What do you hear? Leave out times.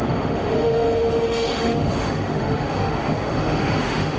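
Singapore MRT train running, heard from inside the carriage.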